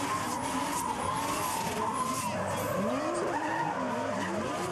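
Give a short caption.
Drift cars sliding in tandem: engines revving up and down again and again as the throttle is worked, over the hiss and squeal of tyres spinning and sliding sideways on asphalt.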